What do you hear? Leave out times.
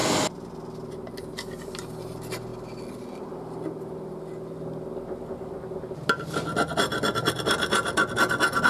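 A belt grinder running steadily while a pitted steel cleaver blade is ground flat on its abrasive belt, starting and stopping abruptly.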